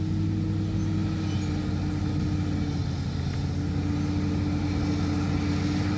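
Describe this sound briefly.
Caterpillar D7 bulldozer's diesel engine running steadily, its pitch dipping briefly now and then, with a faint steady high whine above it.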